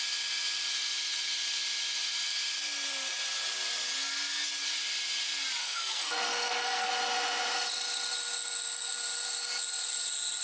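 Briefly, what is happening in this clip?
A table saw runs and cuts through a thick block of pine pushed across it on a sled, with a steady whine over the cutting noise.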